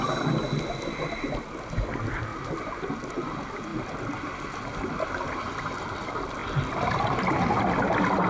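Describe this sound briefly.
Scuba diver breathing underwater through a regulator.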